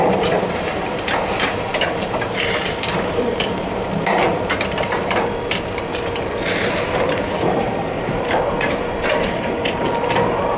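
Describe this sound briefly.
Chain-and-sprocket drive of a motorised rotating-skewer grill running, the skewer gears turning with a steady ticking, clicking whir. Now and then a sharper clack stands out above it.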